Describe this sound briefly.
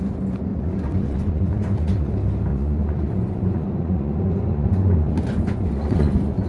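Inside a Nissan Diesel ADG-RA273MAN city bus under way: the diesel engine drones steadily over road rumble, with scattered small rattles.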